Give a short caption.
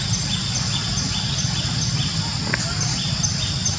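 Forest ambience: a steady high-pitched insect buzz with a rapid, even pulsing chirp, over a low steady rumble.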